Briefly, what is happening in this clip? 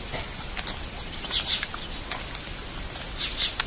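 Hens pecking grain and bread crumbs off a concrete floor: faint, irregular quick taps of beaks on concrete.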